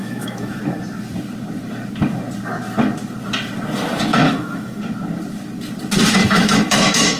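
Kitchen handling sounds of dishes and a cupboard: a few faint, scattered knocks, then a louder run of clattering knocks near the end.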